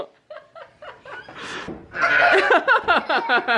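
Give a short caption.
Hearty laughter in quick bursts.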